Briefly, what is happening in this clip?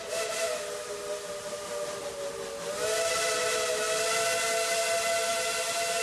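Steam whistle of Tweetsie Railroad No. 12, a 4-6-0 ten-wheeler steam locomotive, blowing one long drawn-out blast of several notes at once.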